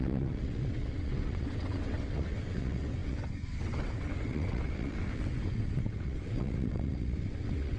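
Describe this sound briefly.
Mountain bike descending a rough dirt trail at speed: steady wind rush on the microphone mixed with tyre rumble and rattle over the dirt and rocks.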